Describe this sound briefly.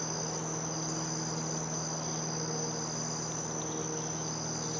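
Insect chorus outdoors: a continuous high trilling with a faint pulsing beneath it, over a steady low hum.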